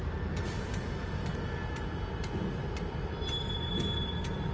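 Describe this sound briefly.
CSX four-axle diesel locomotives rolling slowly past with their engines running, wheels clicking steadily over rail joints.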